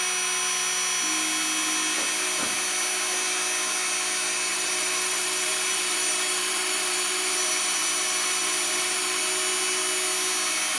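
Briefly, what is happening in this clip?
Homemade CNC machine milling a Lego 2x2 brick.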